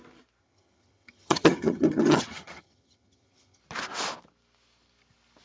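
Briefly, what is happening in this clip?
Rustling and scraping close to the microphone in three bursts.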